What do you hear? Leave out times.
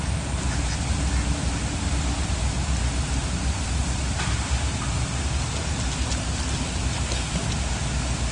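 Canada geese dabbling and stirring the bottom in shallow water: a steady wash of water noise.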